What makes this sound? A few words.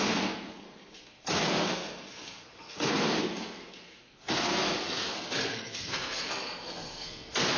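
smashing glass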